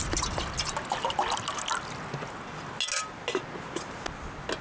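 Water trickling and dripping in small splashes and plops, with a pair of sharp clicks about three seconds in.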